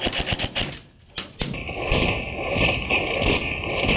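Airsoft gun firing: a rapid run of sharp clicks, about ten a second, for roughly a second. After a short pause the sound turns muffled and hissy, with a few dull thuds.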